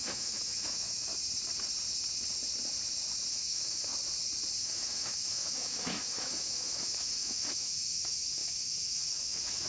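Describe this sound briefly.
A dense, unbroken chorus of summer cicadas, steady and high-pitched. A few rustles and footsteps on the forest floor come through underneath.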